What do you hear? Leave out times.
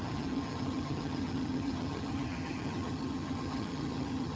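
A GE P42DC diesel locomotive idling close by with a steady hum, while a freight train rolls past on the adjacent track with a continuous rumble.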